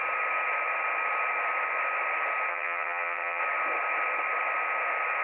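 Yaesu FT-817 receiver tuned to the HAMSAT VO-52 satellite downlink, giving out a loud narrow-band hiss with a steady whistle tone running through it. No station is talking on the channel.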